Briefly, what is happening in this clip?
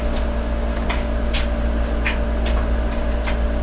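Light, irregularly spaced clicking taps of fingertips on an iPad touchscreen, about a dozen in all, over a steady electrical hum.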